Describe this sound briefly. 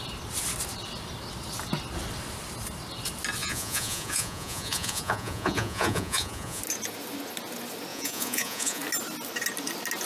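Irregular light metallic clinks and scrapes as a rusty rear drum-brake drum is wiggled and worked off the hub over its wheel studs.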